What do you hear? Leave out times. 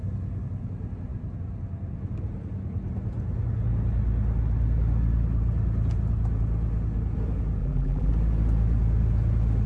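A semi truck's diesel engine drones steadily with tyre and road noise from inside the cab.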